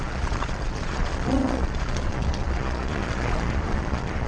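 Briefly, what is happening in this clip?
Wind buffeting the microphone of a camera on a moving bicycle, a loud steady rush heaviest in the low end.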